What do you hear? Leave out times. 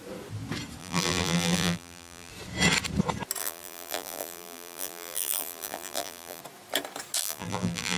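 Metal parts being handled and worked by hand.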